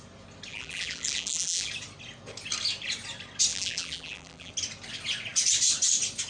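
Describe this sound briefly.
Budgerigars chirping and chattering in short, scattered calls.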